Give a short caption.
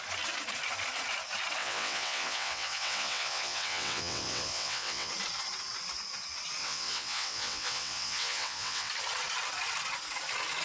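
Bullock cart rattling and clattering as two oxen pull it at a trot along a rough dirt track: a dense run of rapid knocks and jolts from the wheels, frame and hooves, over a steady hiss.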